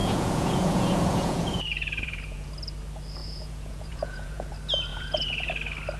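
Steady rushing outdoor background noise, which cuts off abruptly. Then wild birds call: a descending, rapidly chattering call twice, with short high whistles between.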